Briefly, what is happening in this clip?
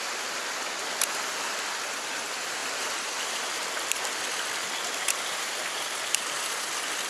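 Shallow stream water flowing over rocks with a steady rushing, broken by scattered short clicks and knocks.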